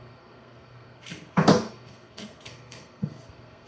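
A plastic hot glue gun is set down on the craft table with a clatter about one and a half seconds in. Then come a few light clicks and a tap as thin plastic wall-tile pieces are handled, over a faint steady low hum.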